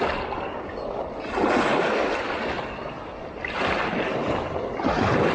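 Small waves washing in against a groyne, heard as four surges of hiss, each about a second long. The second and the last surge are the loudest.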